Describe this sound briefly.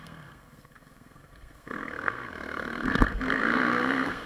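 Suzuki motocross bike's engine revving hard in about five bursts of throttle, dropping back between them, with a few sharp knocks as the bike crosses the rough dirt track.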